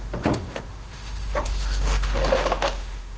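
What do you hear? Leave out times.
Irregular metal clanks and knocks of hand tools and brake parts as the brake caliper is lifted off and the brake rotor is pulled from the hub.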